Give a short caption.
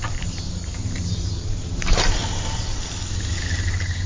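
Handling and wind rumble on a GoPro microphone while a spinning reel is worked during a lure retrieve, with a couple of sharp clicks and faint short chirps.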